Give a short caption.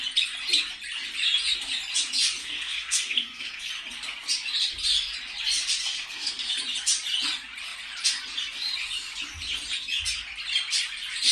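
Small pet parrots chirping and chattering without a break, a dense run of short, high notes.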